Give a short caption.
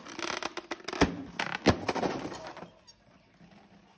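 Hands working balloons and slime.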